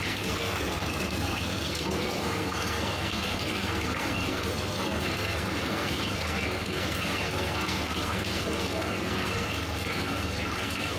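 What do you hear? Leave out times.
Steady watery hiss with a fine crackle in a filled bathtub, unchanging throughout.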